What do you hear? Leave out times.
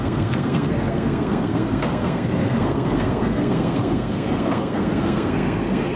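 Kintetsu limited express electric train in an underground station, running along the platform with a steady rumble of wheels on rail that echoes in the enclosed station.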